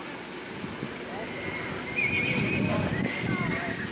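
A horse whinnies for about a second and a half, starting a little over two seconds in.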